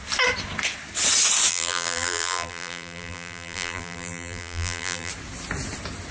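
Domestic cat gives one short falling cry, then hisses for about a second and a half: a defensive warning at a hand poking its belly.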